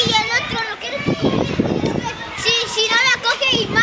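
Children's voices: chatter and calls of children playing, with a run of higher-pitched shouts about three seconds in.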